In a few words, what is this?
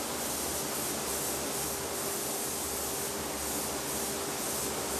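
spray gun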